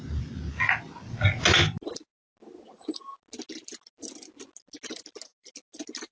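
Computer keyboard being typed on: faint, quick keystroke clicks, with a louder click a little over one and a half seconds in.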